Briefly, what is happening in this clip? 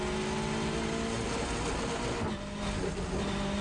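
Caterham 420R's Ford Duratec 2.0-litre four-cylinder engine at racing speed, heard on board. Its note rises under acceleration and drops sharply at each gear change and braking point, over a steady rush of wind.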